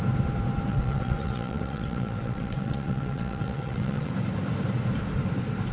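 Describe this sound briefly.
Pit Boss pellet smoker running, with its fan giving a steady low hum and a faint, even high whine. A few light clicks are heard.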